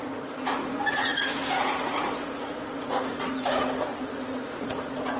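Hydraulic demolition shear on a Volvo EC750E HR excavator crunching through steel beams and brickwork: a string of sharp cracks and short metallic squeals over the steady hum of the excavator.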